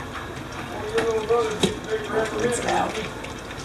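Mostly speech: a high-pitched voice talking for about two seconds, starting about a second in, with a single sharp knock in the middle of it.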